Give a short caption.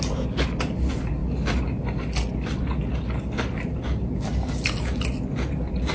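Close-miked chewing of a homemade cheeseburger with lettuce, onion and tomato on a soft bun: many short wet crunches and mouth clicks.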